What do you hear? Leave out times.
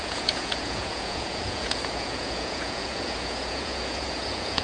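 Steady rushing of a fast mountain river.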